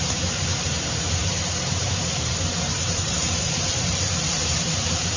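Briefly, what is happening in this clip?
Marinated beef strips sizzling steadily in butter and sauce in a nonstick frying pan, an even hiss with a low steady hum underneath.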